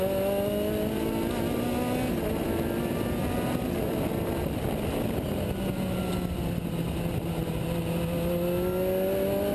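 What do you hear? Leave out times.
Juno SSE's Honda Type R four-cylinder engine heard from inside the open cockpit at racing speed. Its note climbs and drops several times as the car accelerates and slows through the lap, over a constant rush of wind and road noise.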